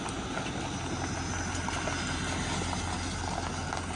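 Pickup truck engine running with a steady low hum as the truck tows a portable sawmill trailer slowly past.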